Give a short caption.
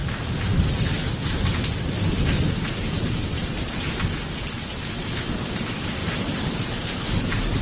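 Steady rain falling on the ground.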